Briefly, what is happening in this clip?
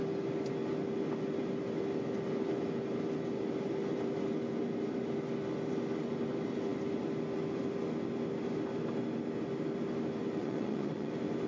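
Jet airliner cabin noise during the climb after takeoff: the turbofan engines running steadily under a rushing hum, with two steady low tones, heard from inside the cabin beside the wing.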